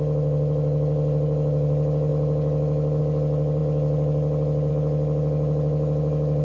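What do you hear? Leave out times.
Infiniti G37 sedan's V6 cold-started through a loud exhaust.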